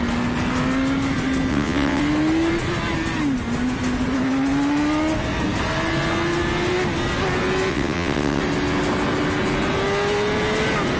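BMW S1000RR inline-four engine pulling hard under full acceleration over heavy wind rush. Its pitch climbs, drops at an upshift about three and a half seconds in, then keeps rising slowly in the higher gear.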